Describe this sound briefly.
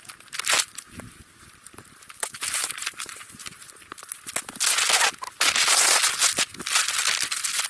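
Tent fabric rustling and crinkling as the tent is folded and packed away.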